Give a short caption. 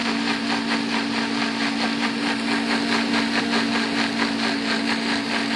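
Bosch Universal countertop blender motor running steadily, puréeing cashews, water and pimentos into a smooth cheese sauce.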